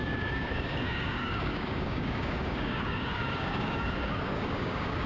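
Riding a roller coaster at speed: a loud, steady rushing and rumbling of the moving train, with faint wavering high sounds over it.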